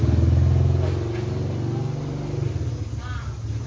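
A motor vehicle engine running close by, a low steady drone that is loudest over the first two seconds and then dies down.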